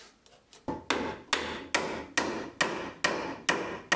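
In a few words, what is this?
sanding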